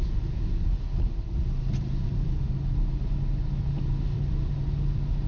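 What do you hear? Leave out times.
Steady low rumble of a moving car heard from inside its cabin: engine and road noise while driving.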